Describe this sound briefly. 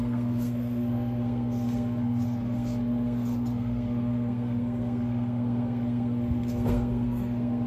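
Steady low electrical hum.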